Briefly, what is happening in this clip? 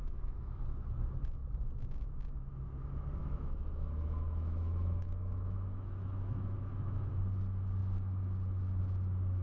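Volkswagen Polo being driven, its engine and road noise heard inside the cabin as a steady low drone.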